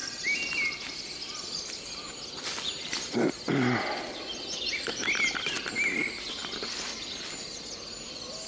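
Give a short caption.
Small forest birds chirping and twittering softly throughout.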